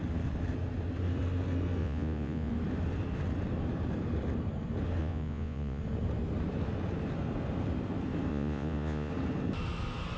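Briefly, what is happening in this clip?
Jetstream mini jet boat under way, its 1053cc Yamaha four-stroke engine running steadily and driving the jet, mixed with the loud rush and spray of water against the hull.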